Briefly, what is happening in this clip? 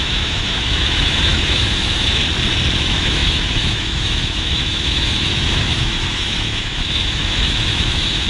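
Quad ATV engine running at speed across sand, over a dense low rumble.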